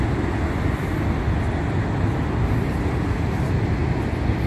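Niagara Falls' water rushing and pouring: a steady, dense rumble, heaviest in the low end, with no let-up.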